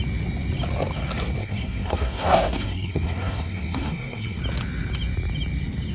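Night insects, crickets by their sound, chirping faintly in short repeated trills over a steady low background hum, with a brief rustle about two and a half seconds in.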